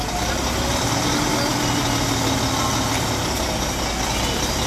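Hyundai dump truck's heavy diesel engine running steadily as the truck creeps forward, tipping a load of soil with its bed raised.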